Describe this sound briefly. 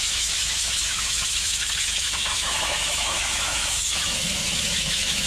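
High-pressure drain jetter wand spraying a steady jet of water that hisses and splatters onto paving and a floor drain grate, with a steady engine hum from the jetter underneath.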